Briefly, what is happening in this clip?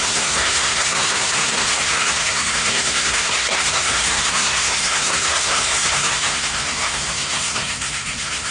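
Fingertips scrubbing a scalp through thick shampoo lather: a soft, steady rubbing of wet, foamy hair, with a few short lulls.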